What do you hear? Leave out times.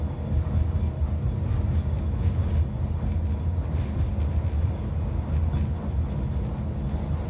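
LVS-86K articulated tram running between stops, heard from on board: a steady low rumble of wheels and running gear on the rails.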